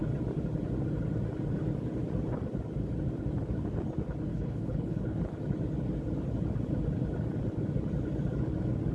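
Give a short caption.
Boat engine running with a steady drone while the boat moves along the river.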